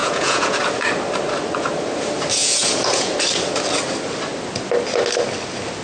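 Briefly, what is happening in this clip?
Hands handling a card-stock gift box and sheer ribbon on a craft mat: soft paper rustles and small clicks.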